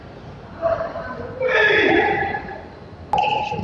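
Short vocal shouts during a pencak silat bout as the fighters grapple in a clinch: a brief cry about a second in, a louder shout falling in pitch around two seconds, then a sharp knock followed by another short cry near the end.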